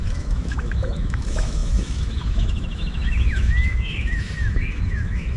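Wind rumbling on the microphone, with songbirds chirping and whistling: a quick trill about two and a half seconds in, then several short whistled calls.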